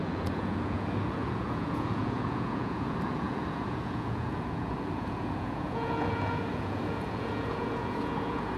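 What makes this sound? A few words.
bus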